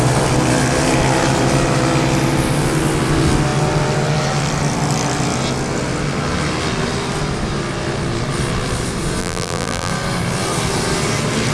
Soundscapes > Other
Supermoto Polish Championship - May 2025 - vol.3 - Racing Circuit "Slomczyn"
Recorded on TASCAM - DR-05X; Field recording on the Slomczyn racetrack near Warsaw, PL; Supermoto Championship;
bike, motorbikes, supermoto, warszawa, tor, moto, championship, smolczyn, motorcycles, racetrack